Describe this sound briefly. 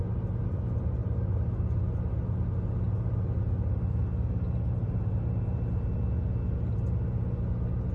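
Steady low rumble of a vehicle on the move, heard from inside its cabin.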